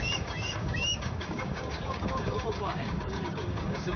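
A bird calling a quick run of short whistled notes, each rising and falling, in the first second, over a steady low rumble.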